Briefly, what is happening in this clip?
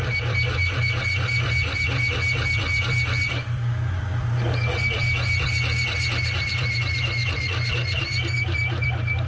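Milling machine spindle turning a 15/16-inch Silver & Deming drill at about 210 rpm, cutting a hole in metal held in the vise: a steady motor hum under a high squealing chatter from the drill's cutting edges.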